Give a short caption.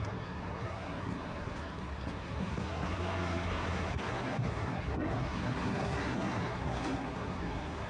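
Vehicle rumble.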